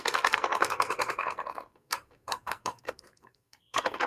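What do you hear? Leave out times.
Plastic gulab jamun mix packet crinkling and rustling in a series of crackly bursts.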